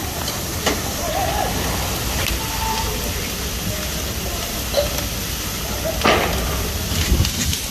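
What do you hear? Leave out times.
Flames from a burning car and row of waste bins: a steady rushing crackle broken by several sharp cracks.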